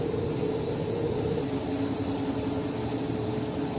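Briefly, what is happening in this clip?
High-speed film slitter rewinder running, with a steady mechanical whir and a held mid-pitched tone as the film web is slit into narrow strips and wound onto rolls.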